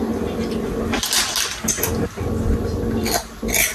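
A few short, faint crinkles and crunches as a child handles a foil snack bag and eats puffed chips, over a low steady hum.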